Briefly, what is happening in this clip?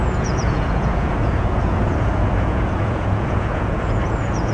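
Outdoor ambience: a steady low rumble.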